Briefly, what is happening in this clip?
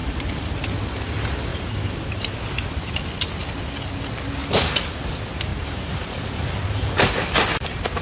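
Tent poles and tent being handled during pitching: scattered light clicks and several sharp clacks of pole sections knocking together.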